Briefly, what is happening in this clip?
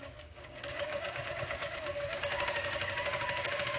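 Electric sewing machine stitching a half-inch seam across a folded fabric corner.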